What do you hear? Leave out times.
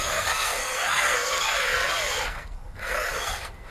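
WLToys A979 RC truck's electric motor and drivetrain whining, the pitch rising and falling as the throttle is worked.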